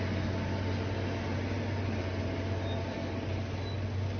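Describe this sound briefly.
Heavy diesel trucks' engines running steadily as they climb a wet grade: a continuous low drone with the hiss of tyres on the wet road.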